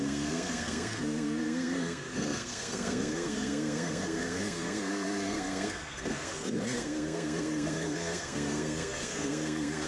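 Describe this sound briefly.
Yamaha 250 two-stroke dirt bike engine heard from on the bike while it is ridden hard on a dirt trail, revving up and falling back again and again through throttle and gear changes. The throttle is briefly closed a few times.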